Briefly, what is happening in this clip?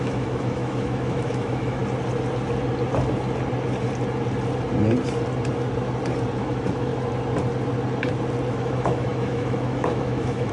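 A pot of beef tripe and potato curry cooking on the stove, with scattered small pops and clicks over a steady low hum.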